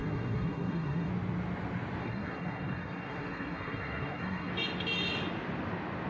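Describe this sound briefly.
Road traffic going by.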